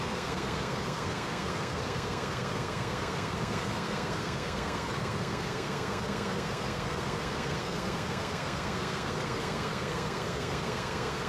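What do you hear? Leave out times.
Steady rushing of river water over rocks.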